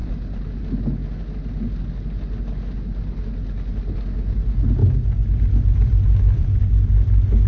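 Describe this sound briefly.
Cabin sound of a parked, idling Range Rover Sport with no one inside.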